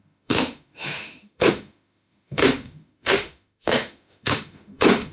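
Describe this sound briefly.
Fingers poking and pressing into a lump of thick slime, giving sharp pops as trapped air is squeezed out.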